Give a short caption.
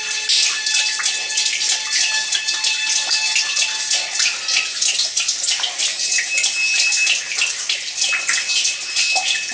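Water dripping and splashing onto wet rock: a dense, steady patter of drops with short pitched plinks among them.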